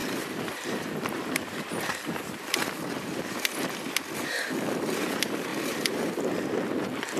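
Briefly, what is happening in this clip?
Mountain bike rolling fast over a dirt woodland trail, picked up by a camera mounted on the bike: steady tyre rumble with frequent sharp knocks and rattles as the bike hits bumps and roots.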